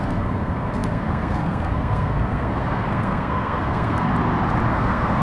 Whittier, Boulder, CO, USA - Intersection Sounds
14 February, 17:30